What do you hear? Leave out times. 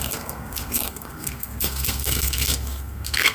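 Plastic mechanical pencils clicking and clacking together as they are pulled out of a mesh zipper pouch and set down on a cutting mat.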